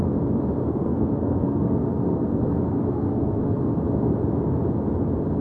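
Steady road and engine noise heard inside the cabin of a car driving at motorway speed: a low, even rumble with a faint steady hum in it. It cuts in just after the very start.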